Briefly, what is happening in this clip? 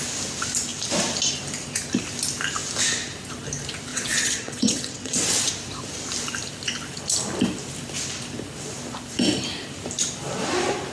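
Close, wet chewing and mouth sounds of a person eating eggs with cheese: irregular soft smacks and ticks throughout, with a few sharp clicks standing out.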